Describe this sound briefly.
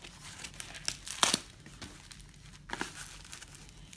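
Hands tearing and peeling open a taped plastic courier package lined with foam sheet: irregular crinkling of plastic and foam broken by sharp rips.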